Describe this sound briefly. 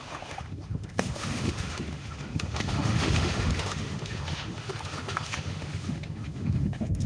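Wind buffeting the microphone over sea water splashing against a fishing boat's hull as a hooked tuna thrashes alongside, with a low rumble and a few short knocks.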